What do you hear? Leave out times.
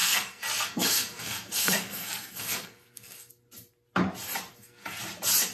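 Fast, rhythmic strokes of a hand tool cutting or shaving a pine board.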